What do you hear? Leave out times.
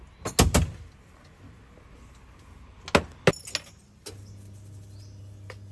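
Barista's work sounds: scattered clinks and knocks of a metal spoon, a stainless milk pitcher and utensils against a plastic cup and counter.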